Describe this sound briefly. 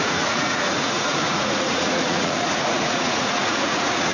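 Steady hall background noise at a model railway exhibition: a constant wash of noise with faint distant voices in it.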